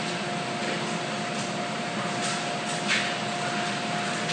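Steady machine hum of a commercial bakery kitchen, with a constant whining tone through it and a few faint light ticks.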